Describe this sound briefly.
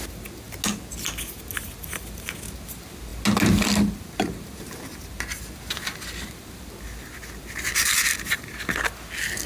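Small handling sounds of plastic cosmetic tubes over a glass bowl of slime: sparse clicks and taps, with three louder knocks or rubs.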